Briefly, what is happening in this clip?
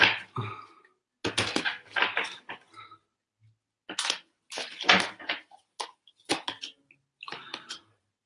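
A deck of tarot cards shuffled by hand.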